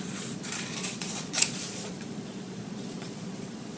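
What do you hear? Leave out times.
Scissors cutting through paper: short runs of snips with pauses between them.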